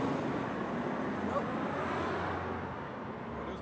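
Road traffic: a passing motor vehicle's engine and tyre noise, loud at first and fading gradually over a few seconds.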